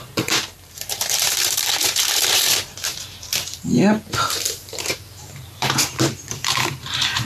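Scattered light clicks and rustles of paper and small craft items being handled, with quiet gaps between them.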